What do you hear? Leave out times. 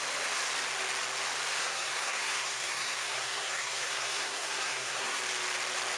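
Sea-Doo GTX personal watercraft running at speed: a steady engine and jet drone under the rushing hiss of its wake spray.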